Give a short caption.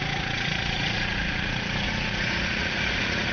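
Go-kart engine recorded on board, running hard with its note rising and falling as the kart accelerates and lifts off for the corners, with a steady hiss over it.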